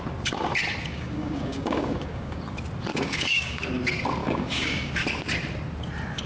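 Tennis rally on a hard court: a serve and then a string of sharp racket hits and ball bounces, about one every half second to second.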